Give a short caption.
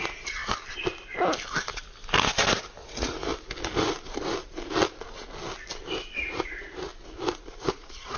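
Crisp crunching bites and chewing of frost-covered frozen food, close on a clip-on microphone, with several louder bites along the way.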